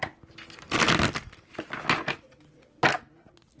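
A deck of oracle cards being handled and drawn: a few short rustling, sliding bursts of card stock, the longest about a second in, and a sharp tap near the end.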